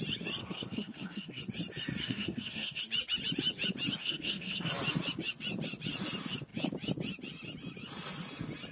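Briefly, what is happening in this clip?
Animal calls: rapid, repeated high chirping calls that keep on throughout.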